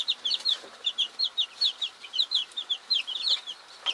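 Young white chickens peeping: a rapid run of short, high, downward-sliding peeps, several a second, from a few birds at once.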